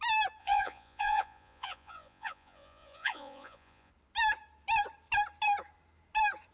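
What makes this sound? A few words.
dog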